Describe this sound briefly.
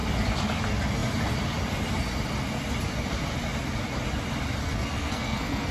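Container wagons of a freight train rolling past: the steady noise of steel wheels running on the rails, even in level throughout.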